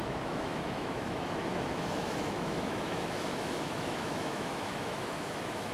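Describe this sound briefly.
Ocean surf.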